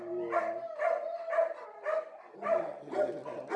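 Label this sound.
dog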